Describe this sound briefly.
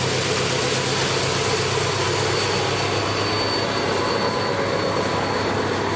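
SM42 diesel-electric locomotive pulling a passenger train out past the platform: its diesel engine drones.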